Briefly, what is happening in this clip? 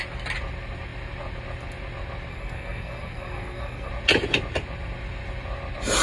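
Light clicks and taps of small objects being handled.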